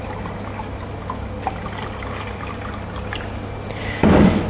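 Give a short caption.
Water poured from a glass jug into a plastic measuring jug, a faint steady trickle.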